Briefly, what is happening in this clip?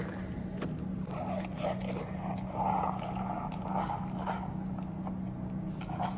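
Baby common hippopotamus mouthing and chewing strawberry jelly: wet lip and mouth noises with a few sharp clicks, over a steady low hum.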